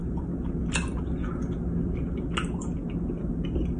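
Chewing a mouthful of tteokbokki, with soft wet mouth sounds and a few sharp clicks, the clearest about a second in and another past two and a half seconds.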